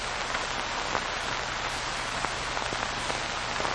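Steady hiss with scattered faint clicks and a low hum: the background noise of an old film soundtrack.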